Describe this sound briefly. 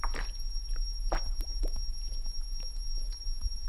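A man gulping liquor straight from a bottle, a few separate swallows, over a steady low hum and a thin high-pitched tone.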